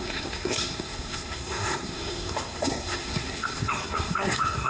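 Fifteen-day-old Staffordshire Bull Terrier puppies whimpering faintly: a run of short, high squeaks starts a little past halfway, after a few soft rustles and clicks.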